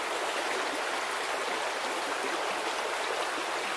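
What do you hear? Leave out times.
Shallow mountain stream flowing steadily over rocks, an even rushing and babbling of water.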